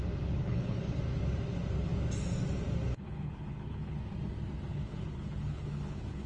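Car engine running, with a steady low rumble heard from inside the cabin. The rumble drops a little about two and a half seconds in, and there is a brief high hiss just before.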